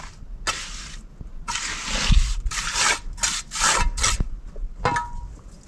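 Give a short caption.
A trowel scraping and knocking against a metal basin as cement mortar is scooped and worked, in irregular strokes.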